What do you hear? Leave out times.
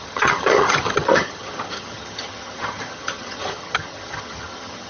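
Handling noise from a metal-plate HHO cell stack and a plastic battery box being moved and set down.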